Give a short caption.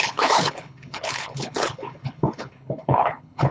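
Hands handling a card pack wrapper and small white cardboard boxes.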